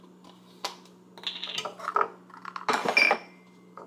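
Knocks and clatter of kitchen items handled on a countertop, a goat's milk carton and a plastic measuring cup: a sharp knock about half a second in, then two short clatters, the second one louder.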